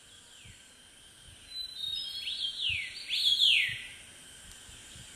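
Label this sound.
insects, birds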